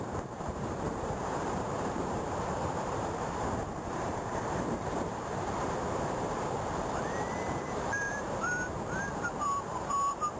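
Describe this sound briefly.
Rough, storm-driven sea surf breaking against a seafront wall, a loud, steady rushing roar with wind buffeting the microphone.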